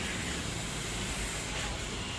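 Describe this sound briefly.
Steady city street traffic noise: the low rumble of passing vehicles' engines and tyres.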